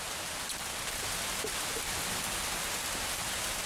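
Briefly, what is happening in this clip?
Steady rushing hiss of a mountain stream flowing over rocks, even and unbroken.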